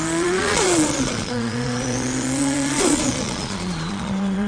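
A car engine accelerating hard through the gears. The pitch climbs, drops at a gear change about a second in, climbs again and drops at a second change about three seconds in, then runs steady and begins to fade near the end.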